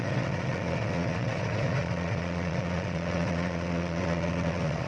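Diesel engine of a heavy logging truck laden with logs, running steadily with a low, even drone, fading out near the end.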